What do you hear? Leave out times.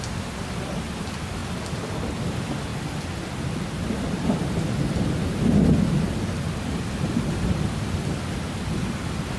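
Thunderstorm ambience.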